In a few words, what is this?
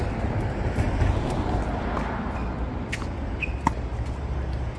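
tennis ball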